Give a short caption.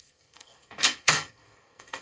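Paintbrush rubbing thin blue oil paint, thinned with mineral spirits, onto stretched canvas in a long run of short, irregular scrubbing strokes.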